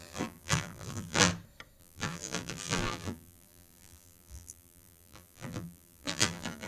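Small plastic toy figures being handled and set down on a plastic playset: a few scattered light clicks and taps, with a quicker run of small clicks about two to three seconds in.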